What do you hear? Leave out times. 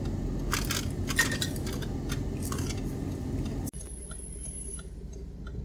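Car cabin noise.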